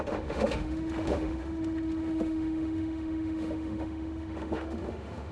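Timber truck's hydraulic loader crane running with a steady hum over a low engine rumble, with a few sharp knocks as birch logs are set on the load.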